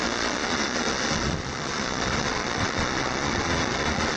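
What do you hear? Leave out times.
Water rushing steadily over a stepped block-stone river weir, with wind buffeting the microphone.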